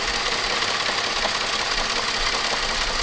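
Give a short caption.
BMW E60's dual-VANOS inline-six engine idling roughly, with a knock-like running sound. The owner puts this shaking, limp-mode idle down to a failed VANOS system.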